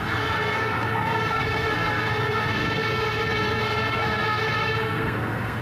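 A distant horn sounds steadily for about four and a half seconds, fading in and out, over faint background voices.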